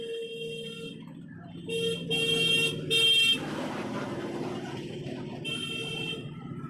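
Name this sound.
car horn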